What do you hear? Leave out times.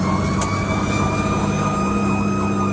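Fire engine's siren wailing, heard from inside the cab.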